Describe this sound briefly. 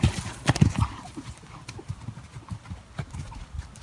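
Hoofbeats of a ridden horse working on a wet sand arena.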